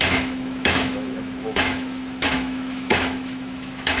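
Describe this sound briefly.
Meat cleaver chopping pork leg on a wooden chopping block.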